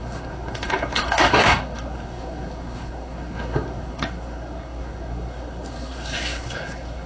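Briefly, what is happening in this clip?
Light clinks and knocks of kitchen dishes and utensils being handled.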